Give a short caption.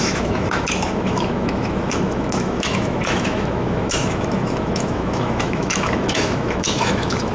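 Close-miked eating sounds: chewing with wet mouth clicks and smacks, and chopsticks tapping plastic takeout containers, as short irregular clicks throughout.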